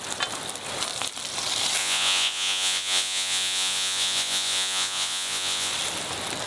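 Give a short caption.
Pork belly sizzling on a grill pan: a steady hiss of frying fat with frequent sharp crackles and spatters.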